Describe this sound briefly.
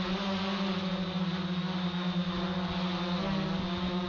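Hexacopter's electric motors and propellers humming steadily, heard through the aircraft's own camera microphone.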